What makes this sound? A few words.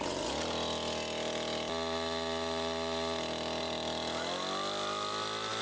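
chainsaw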